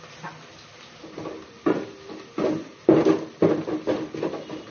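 Wooden spoon stirring onions frying in an aluminium pot, knocking and scraping against the pot wall. The knocks start about one and a half seconds in, come several times, and each one rings briefly in the metal.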